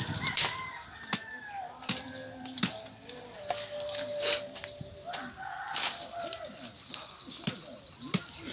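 Irregular sharp clicks and rustles of dry leaves and twigs as bamboo pole traps are handled and baited, with chickens clucking in the background.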